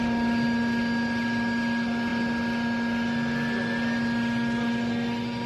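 Vertical hydraulic baler's motor and hydraulic pump running under load as the ram presses down on waste textiles, a steady hum-whine that comes on just after the start and holds at an even level.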